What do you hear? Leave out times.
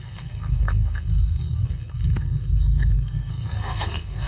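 Outdoor ambience.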